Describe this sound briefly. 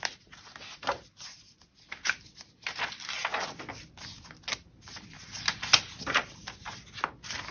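Paper pages of a handmade junk journal, a Little Golden Book with added scrapbook papers, being turned one after another: repeated swishes and rustles at irregular intervals.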